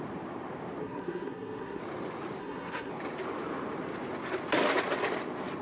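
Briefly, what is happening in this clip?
Wood being struck outdoors.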